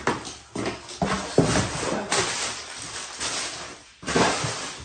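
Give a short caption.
Packing tape pulled off a handheld tape gun to seal a cardboard box: several long, noisy tearing strips, with the box handled and knocked on the table between them.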